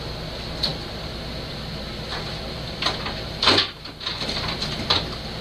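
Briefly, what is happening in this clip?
Scattered short knocks and clunks of things being handled.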